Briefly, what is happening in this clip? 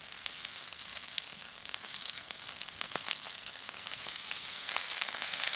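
Beef steaks searing in a hot cast-iron pan over a wood fire.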